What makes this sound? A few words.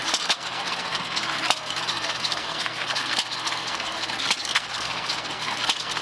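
stationary engine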